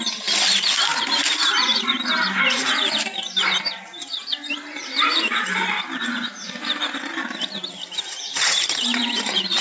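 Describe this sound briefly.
Domestic chicks peeping continuously as a brood forages with the hen, with a few short, sharp rustling noises breaking in.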